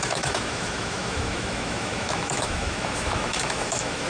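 Typing on a computer keyboard: a quick run of keystrokes at the start, then two more short runs of clicks a couple of seconds in, with pauses between.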